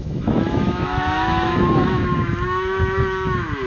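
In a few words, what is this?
livestock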